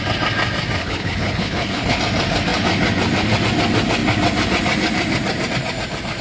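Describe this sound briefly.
ALCO diesel locomotive chugging steadily as it hauls the train, heard from the door of a coach behind it.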